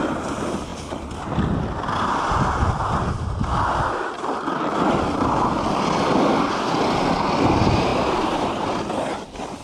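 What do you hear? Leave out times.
Skis carving and scraping over packed, groomed snow on a fast downhill run.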